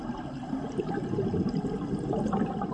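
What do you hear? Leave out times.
Scuba diver breathing through a regulator underwater.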